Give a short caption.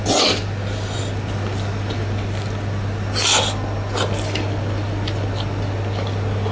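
Close-miked chewing and biting of smoked pork leg and its spicy side dish: wet mouth clicks and smacks, with a handful of louder bites or crunches scattered through. A steady low hum runs underneath.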